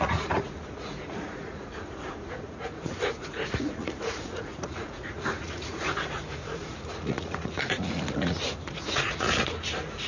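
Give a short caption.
Golden retriever puppies play-fighting.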